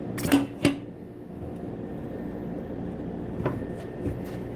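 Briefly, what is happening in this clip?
Steel tire bar clinking and scraping against the alloy rim and the tire changer's mount head while the bead is pried over the rim.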